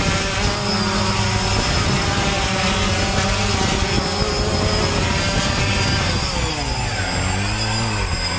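DJI Phantom quadcopter hovering, its four brushless motors and propellers buzzing steadily with a high whine over the top. In the last two seconds the pitch dips and swings back up as the drone is brought down and caught by hand.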